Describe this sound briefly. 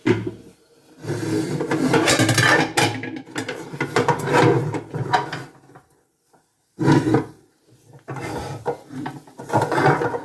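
Aluminium cooking pots being shifted and scraped against one another and the shelf, in irregular bursts with a few sharp knocks.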